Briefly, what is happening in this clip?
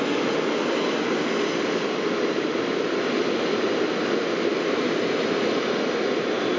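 NS yellow-and-blue double-deck electric train running into an underground station platform, a steady rumble and hiss echoing off the hard walls.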